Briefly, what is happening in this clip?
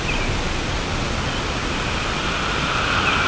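A car driving past on the road.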